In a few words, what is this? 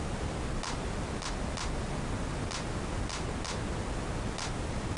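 pink noise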